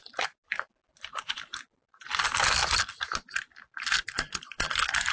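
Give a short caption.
Hands handling a plastic toy train engine: irregular clicks, rattles and snaps of hard plastic as the body shell is worked off the motorised chassis, in two clusters with quiet gaps between.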